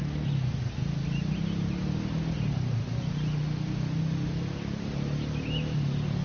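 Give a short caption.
A motor vehicle's engine running steadily: a low hum whose pitch wavers slightly, with faint bird chirps above it.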